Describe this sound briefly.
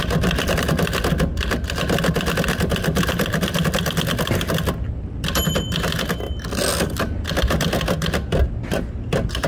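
1949 Adler Favorit 2 thrust-action portable typewriter being typed on in fast runs of keystrokes with short pauses between them.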